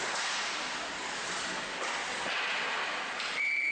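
Skates scraping and sticks clattering in a scramble at the net, then about three and a half seconds in a referee's whistle starts one long, steady blast that blows the play dead.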